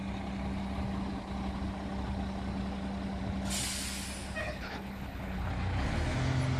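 Recycling collection truck idling with a steady low hum. About three and a half seconds in, a short loud hiss of its air brakes. Near the end the engine note changes and rises.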